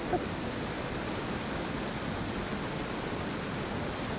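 River water flowing, a steady, even rushing noise.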